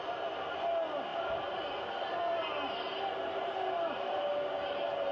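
Television wrestling commentary: a man's voice talking excitedly over steady arena crowd noise, heard through a TV's speaker.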